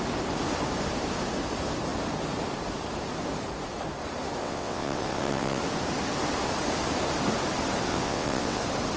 Bourg-l'Évêque - La Touche - Moulin du Comte, Rennes, France - Ecluse du canal
De temps à autre, l'écluse est ouverte de telle manière qu'elle fait le bruit de la marée.
From time to time, the lock is opened in such a way that it sounds like the flow and ebb of the tide.